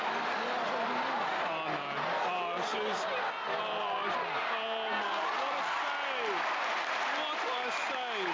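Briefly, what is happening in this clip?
Football stadium crowd: many voices calling and chattering at once, with applause running through.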